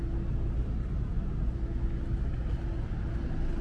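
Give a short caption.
City street traffic: a steady low engine hum with a continuous drone.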